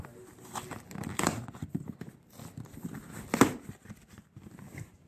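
Cardboard box flap being pried open by hand: scraping and rustling of cardboard, with a sharp snap about three seconds in.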